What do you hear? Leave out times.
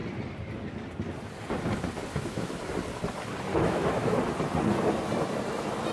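Heavy rain with thunder rumbling, a steady rush of rain under long rolls of thunder.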